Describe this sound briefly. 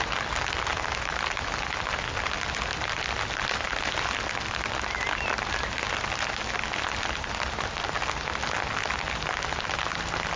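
Steady rain, a dense patter of drops at an even level, with no thunder heard.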